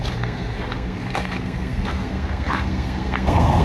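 Road traffic noise: a steady low engine hum from vehicles, turning suddenly louder and busier near the end as the street with passing cars comes in. Very noisy because of the traffic.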